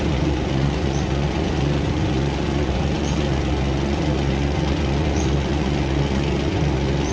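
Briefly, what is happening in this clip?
Steady low hum of an idling engine.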